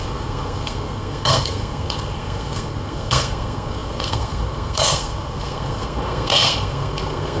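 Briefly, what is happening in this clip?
Dough being kneaded by hand in a ceramic mixing bowl.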